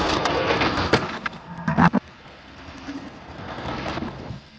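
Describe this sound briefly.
Plastic ride-on toy car clattering and knocking on a wooden floor as it is tipped back onto its wheels.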